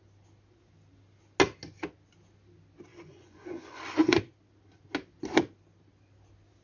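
Hard plastic clicks and clacks from a toy kitchen's plastic oven door being opened and shut: three quick clicks, then a scrape about three and a half seconds in that ends in loud clacks, and two more clacks soon after.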